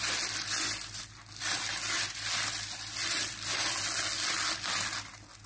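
A plastic bag worn as a glove crinkles and squishes as a hand kneads and squeezes soft yeast dough in a stainless steel bowl. The strokes are uneven, with short lulls.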